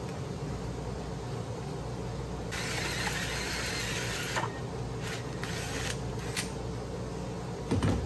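Cordless drill running a hole saw into a small plastic speaker-pod panel for about two seconds, then a few sharp clicks and a louder knock near the end, over a steady background hum.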